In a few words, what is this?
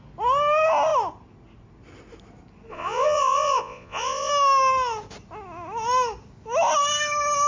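baby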